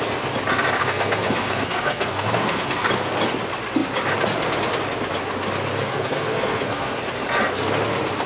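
4x4 vehicle driving over a rough track: a steady rolling noise dotted with many small rattles and knocks.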